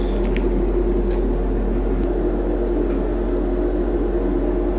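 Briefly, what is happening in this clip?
A steady machine hum that holds one pitch throughout.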